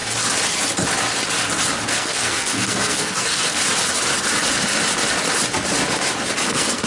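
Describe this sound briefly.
Tissue paper crinkling and rustling as hands unwrap a wrapped plant, a run of small irregular crackles.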